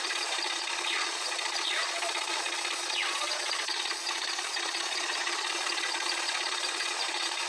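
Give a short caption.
Small electric motor and plastic gears of a toy tractor running with a continuous rattling whir.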